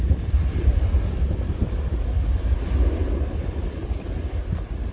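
Twin-engine jet airliner's engines at takeoff thrust during the takeoff roll and lift-off: a continuous deep rumble under a rushing roar, easing slightly near the end.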